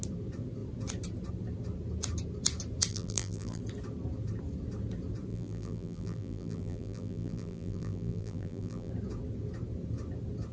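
Three quick, sharp snips of small fly-tying scissors a little over two seconds in, over a faint, steady clock ticking and a low room hum.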